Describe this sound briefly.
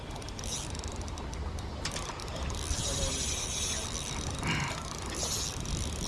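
Shimano Nasci 1000 spinning reel being cranked steadily to bring in a hooked fish, its gears and rotor whirring, over a steady low rumble.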